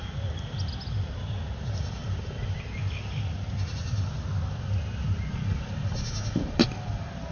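Open-field ambience: a steady low rumble with faint high bird chirps, a sharp click about six and a half seconds in and a short burst of noise near the end.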